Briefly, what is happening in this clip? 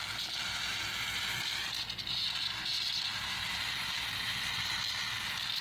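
Two aerosol cans of shaving cream spraying at once, a steady continuous hiss as the foam streams out under pressure.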